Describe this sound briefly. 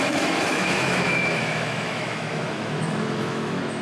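A motor vehicle passing close by on a city street.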